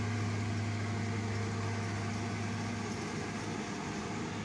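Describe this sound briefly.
Laverda 3890 combine harvester running under load as it cuts standing wheat. Its engine and threshing machinery make a steady low hum over a constant whirring noise.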